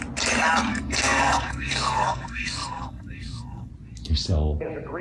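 Necrophonic ghost-box app playing a rapid string of short, whispery, speech-like fragments, each about half a second long, then a lower voice-like sound near the end. These are the fragments the listeners take for spirit voices answering their questions.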